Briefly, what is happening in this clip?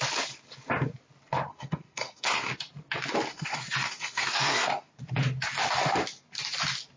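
Hockey card packs being torn open, their wrappers crinkling and the cards rustling, in irregular bursts.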